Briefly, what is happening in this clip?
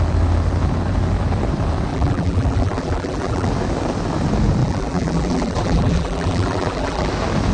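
Heavy rain drumming on a golf umbrella held just above the camera, with rain hissing on the wet street and wind noise on the microphone, steady throughout.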